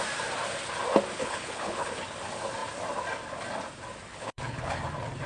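A brown sauce bubbling and sizzling in a nonstick frying pan while a wooden spoon stirs it, with a single sharp knock about a second in. The sound drops out for an instant a little past four seconds in.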